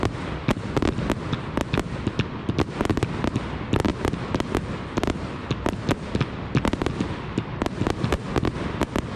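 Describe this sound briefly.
Daytime firework display: a dense, continuous crackle of many small sharp reports from crackling stars falling out of colour-smoke shells.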